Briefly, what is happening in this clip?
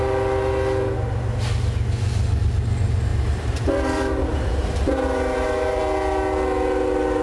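Freight train's lead locomotive, a GE ES40DC diesel, sounding its air horn on approach.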